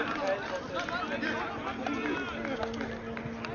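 Several voices calling and talking across an outdoor football pitch. A steady low hum runs under them from about half a second in, and a few sharp knocks come near the end.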